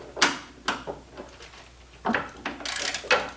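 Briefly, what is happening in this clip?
Socket ratchet on an extension clicking as it turns out a 10 mm mounting bolt of the coolant expansion tank. A few scattered clicks come first.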